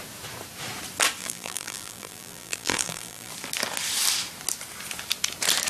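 Comic books in plastic sleeves being handled and shuffled on a carpeted floor: a few sharp crinkles and clicks of the plastic, the loudest about a second in, and a soft rustle a little after three and a half seconds in.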